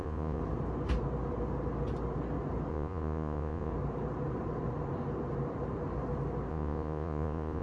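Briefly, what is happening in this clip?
Airbus A321neo cabin during the climb: a steady drone of its CFM LEAP-1A turbofans and airflow past the fuselage, with a low rumble and a steady whine from the engines.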